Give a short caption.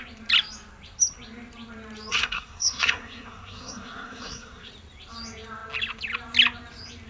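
Pet budgerigars chirping and warbling.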